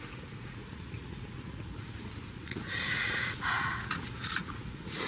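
Eating noises during a spicy meal: two short noisy bursts, the louder one near the end, and a few light clicks over a steady low background noise.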